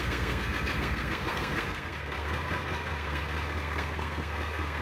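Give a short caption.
Ford 7.3 L IDI diesel V8 cold-starting near freezing, heard at the tailpipe.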